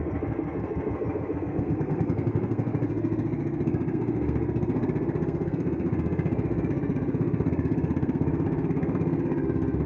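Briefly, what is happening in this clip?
Engine of a small motorized outrigger boat running steadily under way.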